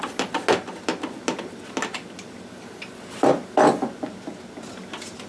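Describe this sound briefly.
Light plastic clicks and taps of a Ninebot One's plastic light ring and side pad being fitted back onto the shell by hand.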